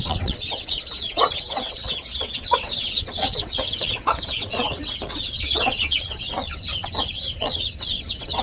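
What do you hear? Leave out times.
A flock of young chickens cheeping and clucking without pause, a busy stream of short high calls with louder single clucks here and there.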